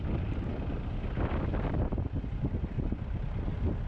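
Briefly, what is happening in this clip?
Road and engine noise of a moving car heard from inside.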